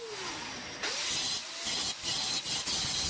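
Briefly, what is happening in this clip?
Handheld angle grinder's abrasive disc grinding steel tubing: a steady, high hissing rasp of disc on metal.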